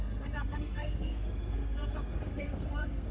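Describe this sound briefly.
Helicopter engine and rotor noise heard inside the cabin in flight: a loud, steady low drone with steady whining tones above it.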